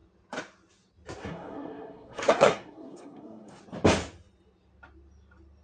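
Handling of a plastic food container and sliced cured ham: rustling for a second or two, then a sharp plastic clack about four seconds in.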